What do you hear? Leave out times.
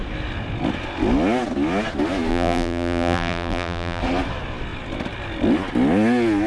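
Dirt bike engine being ridden, its revs rising and falling again and again with throttle and gear changes.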